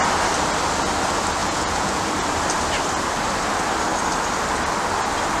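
Steady outdoor background noise: an even hiss with a faint low rumble underneath, with no distinct call or knock standing out.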